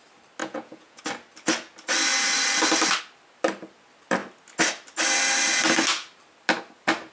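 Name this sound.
electric screwdriver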